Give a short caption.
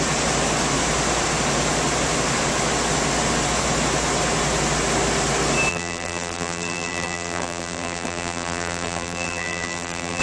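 Steady hiss and low hum of the air-handling inside a Newark AirTrain car standing at a station.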